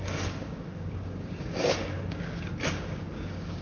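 A man breathing hard, winded at the end of a long workout: a few short, loud exhales, the strongest about two and three seconds in, over a steady low hum.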